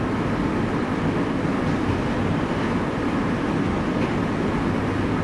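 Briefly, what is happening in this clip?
Steady low rumbling noise, even throughout.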